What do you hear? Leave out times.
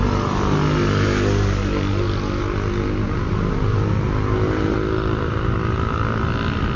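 Motorcycle engine running close by, a steady engine hum whose pitch drifts a little up and down, with street noise.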